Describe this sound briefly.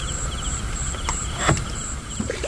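A night chorus of crickets and other insects, trilling in steady, evenly pulsing notes, with a few soft knocks scattered through.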